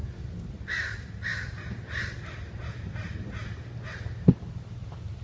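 A crow cawing several times in quick succession, the calls growing fainter, over a steady low hum. A single sharp thump about two-thirds of the way through is the loudest sound.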